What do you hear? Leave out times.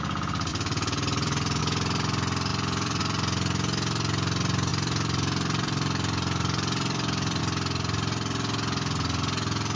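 Outrigger boat's engine running steadily under way.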